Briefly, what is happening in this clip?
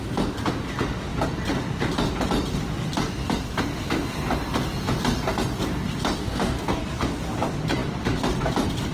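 Electric train running slowly past, a low steady rumble with many sharp clicks of its wheels clattering over rail joints and points.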